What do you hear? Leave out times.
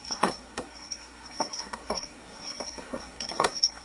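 Kittens playing: irregular taps, knocks and scrabbles of paws and claws on a hard floor as they leap and pounce at a wand toy.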